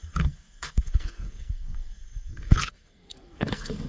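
Irregular knocks, scrapes and rustles of tree branches, bark and leaves against the camera and the climber's hands as someone clambers through a fruit tree's branches.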